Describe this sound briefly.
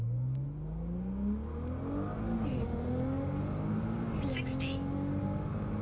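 A 2009 Nissan GT-R's twin-turbo V6 launching hard and accelerating at full throttle down a drag strip, heard from inside the cabin. The revs climb through each gear.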